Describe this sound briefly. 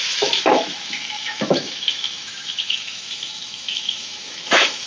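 Arctic char pieces sizzling and crackling in hot oil in a frying pan.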